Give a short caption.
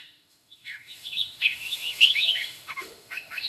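Red-whiskered bulbul singing in repeated bursts of short, bright chirping and whistled phrases separated by brief pauses.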